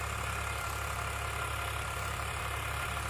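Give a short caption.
Eicher 551 tractor's three-cylinder diesel engine running steadily under load, driving a rotary tiller that churns through the soil.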